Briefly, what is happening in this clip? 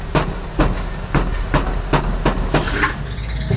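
Rubber mallet tapping rapidly on the rubber dampers in a spoked motorcycle wheel hub, seating them in place.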